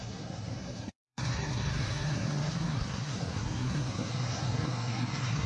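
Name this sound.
vehicle noise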